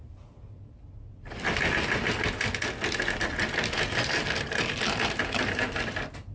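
HO scale model train running past on sectional track: a fast, dense clicking clatter with a steady whine on top, starting suddenly about a second in and cutting off about five seconds later.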